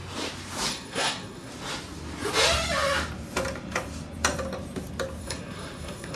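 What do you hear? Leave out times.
Wooden door being handled: a run of light clicks and knocks.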